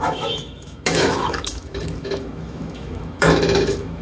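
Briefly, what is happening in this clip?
Metal spatula stirring jackfruit curry in a metal kadai of watery gravy.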